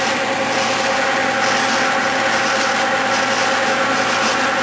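Clausing 12-inch lathe running steadily under power in slow back gear, turning a die holder in its chuck while the tailstock feeds quarter-inch steel stock into the die to cut a quarter-inch fine thread.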